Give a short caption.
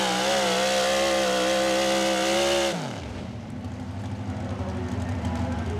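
A pulling vehicle's engine run hard down the track.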